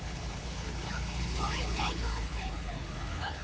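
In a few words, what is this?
car engine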